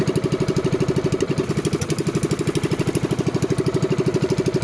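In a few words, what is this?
boat engine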